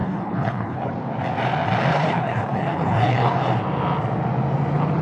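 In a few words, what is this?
race car engine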